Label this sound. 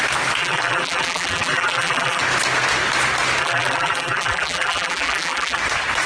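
crowd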